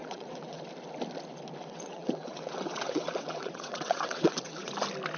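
Water lapping and splashing close by as a hooked trout thrashes at the surface while it is reeled in. The splashes come more often from about two seconds in.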